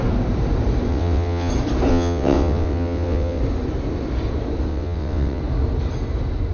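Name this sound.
subway train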